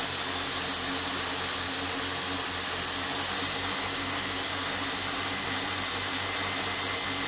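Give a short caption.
Quadcopter's four brushless motors spinning their propellers at about half throttle during ESC calibration.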